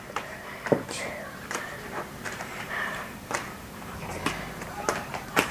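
Plastic disc cones clicking as they are picked up and stacked one onto another: about a dozen sharp, irregular clicks, the loudest near the end.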